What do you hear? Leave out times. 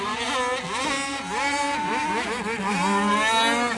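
Several radio-controlled racing boats' engines running at speed together, their pitches overlapping and rising and falling as the boats round the buoys and pass by.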